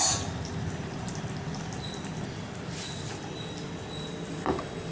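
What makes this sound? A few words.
kitchen utensils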